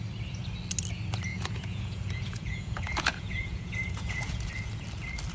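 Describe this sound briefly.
Plastic packaging being handled and the plastic parts pulled free, giving a few sharp clicks, over a steady low rumble.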